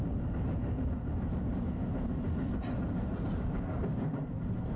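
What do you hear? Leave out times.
Keio Line electric train running along the track, heard from inside the front car: a steady, loud low rumble of wheels and traction motors, with occasional faint clicks of wheels over rail joints.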